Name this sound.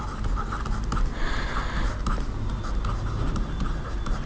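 stylus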